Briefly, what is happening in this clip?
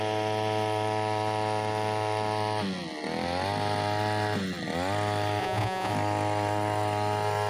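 33cc backpack brushcutter engine running at high revs while cutting grass.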